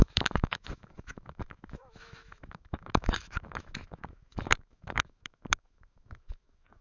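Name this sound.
snow crunching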